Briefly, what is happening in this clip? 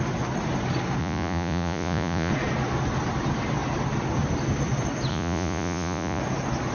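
Street traffic: a steady engine hum under road noise.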